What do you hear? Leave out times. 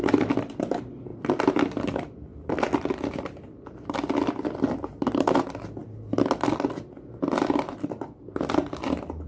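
Fingers raking across the bristles of a hairbrush close to the microphone.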